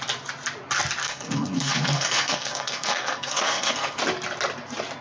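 Cellophane wrapper of a Panini Prizm basketball cello pack crinkling and crackling as it is torn open by hand, an irregular run of quick crisp clicks, loudest about halfway through.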